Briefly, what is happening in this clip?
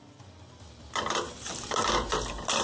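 Metal spoon clinking and scraping against a stainless steel kadai while stirring onions and tomatoes.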